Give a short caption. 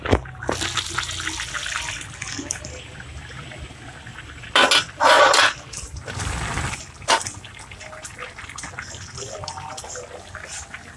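Chicken and bamboo-shoot stew simmering in a wok, with faint bubbling and scattered small clinks.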